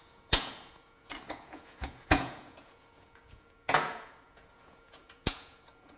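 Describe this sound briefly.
Metal clanks and knocks of a lathe chuck being taken off the spindle and set down.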